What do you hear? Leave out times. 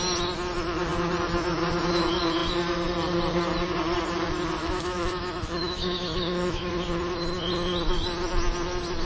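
Bees buzzing.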